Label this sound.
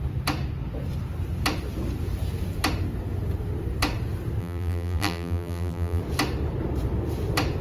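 ticking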